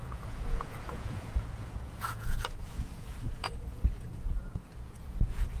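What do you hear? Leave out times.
Kitchen knife cutting a yellow bell pepper on a wooden cutting board.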